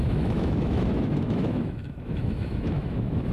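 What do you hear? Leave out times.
Strong wind buffeting the microphone of a camera riding an open chairlift in blowing snow.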